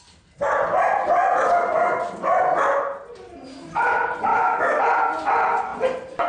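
Pug whining and yelping in a run of high-pitched cries, each lasting under a second, with a short pause about two and a half seconds in.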